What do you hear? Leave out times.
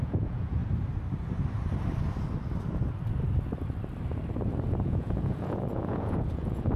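Wind buffeting the microphone of a camera carried on a bicycle at race speed.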